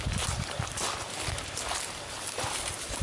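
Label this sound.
footsteps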